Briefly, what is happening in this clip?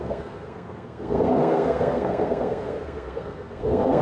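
Porsche Macan S's 3.0-litre twin-turbo V6 through its factory exhaust, revved from idle in short throttle blips, each rising sharply and falling back. About six blips come in quick succession.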